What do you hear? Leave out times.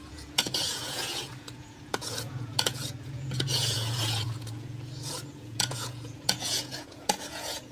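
Perforated metal spoon stirring and scraping thickening buffalo beestings milk around a metal pot, with irregular scrapes and clinks against the pot and a sizzle from the hot milk. The milk is being kept moving so that it dries into small crumbles rather than large lumps.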